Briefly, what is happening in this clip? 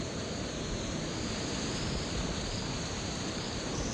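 Whitewater rapids rushing loudly and steadily around a kayak, the churning river close to the microphone.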